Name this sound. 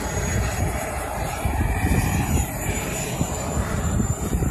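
jet turbine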